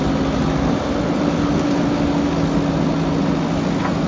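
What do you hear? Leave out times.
JCB 3DX backhoe loader's diesel engine running steadily while the backhoe digs.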